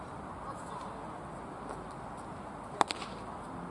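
A single sharp crack of a baseball impact about three seconds in, over steady background noise.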